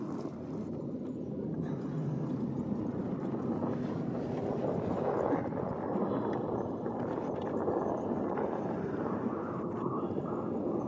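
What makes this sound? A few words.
vehicle engine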